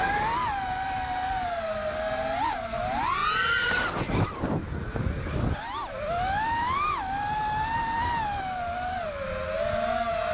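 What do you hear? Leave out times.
Four-inch FPV freestyle quadcopter's motors and propellers whining. The pitch rises and falls with the throttle.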